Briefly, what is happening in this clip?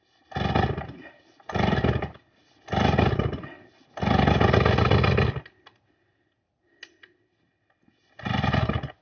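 Vintage Stihl 045 AV two-stroke chainsaw being pull-started.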